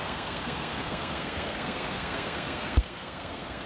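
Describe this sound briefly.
Steady rush of a natural freshwater waterfall.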